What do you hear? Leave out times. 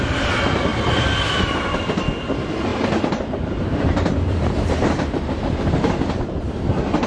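Diesel freight locomotive sounding its horn as it comes up and passes.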